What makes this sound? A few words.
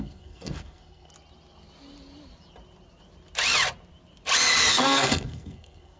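drill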